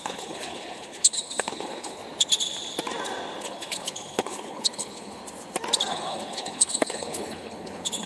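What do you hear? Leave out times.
Tennis rally on a hard court.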